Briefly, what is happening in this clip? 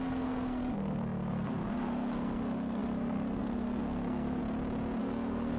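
Briggs & Stratton LO206 single-cylinder four-stroke kart engine running at racing speed, heard on board.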